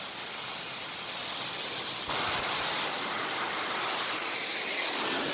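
Jet-turbine drag cars running loudly at the start line, then a sudden jump in level about two seconds in as they launch under full power. The noise sweeps past and falls away near the end.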